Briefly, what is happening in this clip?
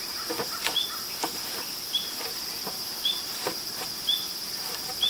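Wooden poles knocking and clacking as they are laid side by side into a raised log bed.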